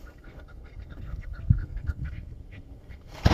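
Chukar partridge calling in a quick run of short clucking notes. There are low thumps about one and a half seconds in and a short, loud rustling burst near the end.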